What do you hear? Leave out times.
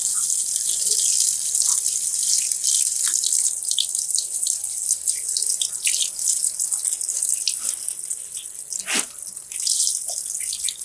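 Fingers scrubbing a shampoo-lathered scalp, giving irregular crackling and squishing of the foam.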